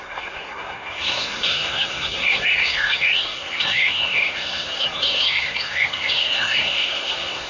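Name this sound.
birds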